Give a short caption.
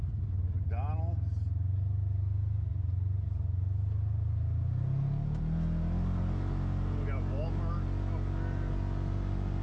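Polaris General XP 1000 side-by-side's twin-cylinder engine running steadily while driving, heard from inside the cab.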